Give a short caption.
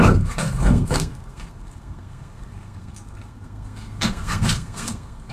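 Hand tool scraping and knocking against a caravan's ceiling panel and wooden roof strip.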